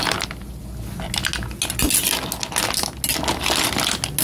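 Tulya (freshwater clam) shells clattering and clicking against one another as they are stirred in water. There are a few clicks at first, then a dense run of clattering from about a second in.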